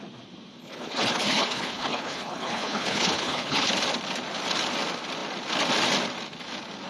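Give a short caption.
Heavy thunderstorm downpour, rain pouring down hard.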